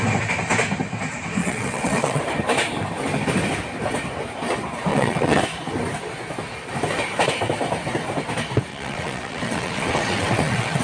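Passenger train running along the track, heard from inside the carriage: a steady rumble of wheels on rail with a few sharp clacks over the rail joints.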